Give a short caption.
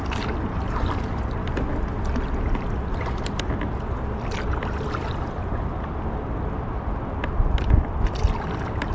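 Kayak being paddled: paddle strokes in the water with scattered light clicks and knocks, over a steady low rumble.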